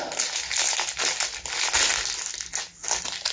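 Clear plastic wrapper of an individually wrapped cake crinkling irregularly as it is handled.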